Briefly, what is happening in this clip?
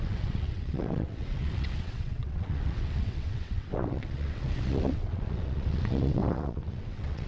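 Wind buffeting the microphone of a helmet camera on a fast ski descent, a steady low rumble.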